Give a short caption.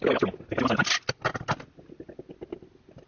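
Steel bar clamps being slid on and tightened onto a freshly glued plywood cabinet joint.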